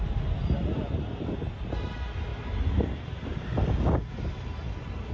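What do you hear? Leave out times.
Busy road traffic heard from inside a moving vehicle: a steady engine and road rumble, with vehicle horns honking several times, some of them short toots.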